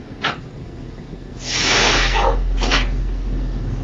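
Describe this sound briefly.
A man breathing hard through chin-ups: short sharp breaths.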